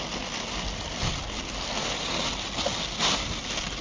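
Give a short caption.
Plastic and paper bags rustling and crinkling as dry sweet potato vermicelli is pulled out by hand and a handful is separated from the bundle, the brittle strands scraping together, with a few sharper crackles. Low rumbles of wind on the microphone come and go underneath.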